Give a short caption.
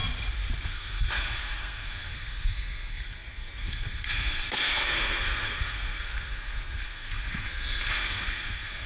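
Ice hockey skate blades cutting and scraping the ice stride after stride.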